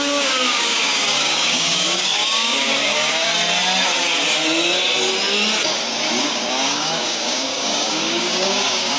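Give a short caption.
Several 1/5-scale petrol RC race cars' small two-stroke engines running around the track, each revving up and falling back in overlapping waves of rising and falling pitch, over a steady hiss.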